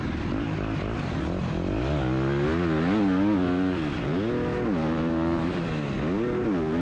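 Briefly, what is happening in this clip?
Husqvarna motocross bike's engine at racing revs, its pitch climbing and dropping again and again as the throttle is opened and shut, heard close up from a GoPro on the rider.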